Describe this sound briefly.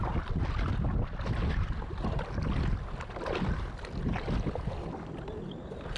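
Wind buffeting the microphone in a heavy low rumble, with choppy water slapping irregularly against a kayak's hull.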